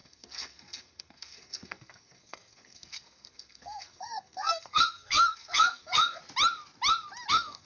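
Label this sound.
puppy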